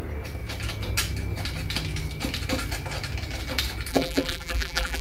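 Glued-in foam being cut with a utility knife and torn away from a boat seat's rotted wooden base: faint scattered scratching and small clicks over a low steady hum.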